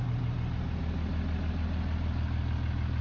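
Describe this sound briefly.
6.7-litre Cummins turbo-diesel inline-six, breathing through a 5-inch straight-pipe exhaust with no muffler, starts with a short loud burst and settles into a steady, deep idle.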